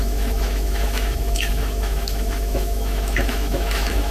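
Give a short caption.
Close-up eating sounds: wet chewing of a sushi roll, with short clicks of wooden chopsticks picking at a plastic tray, over a steady low hum.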